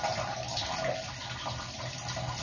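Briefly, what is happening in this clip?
Water running and splashing into a plastic basin of soapy laundry water, steady apart from a couple of brief lulls.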